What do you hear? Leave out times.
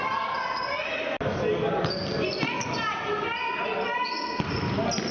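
Live sound of an indoor basketball game: a basketball bouncing on the gym floor among players' voices, echoing in a large hall.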